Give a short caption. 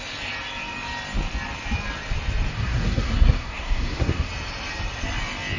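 Electric table saw running steadily while it rips hard, well-seasoned oak boards.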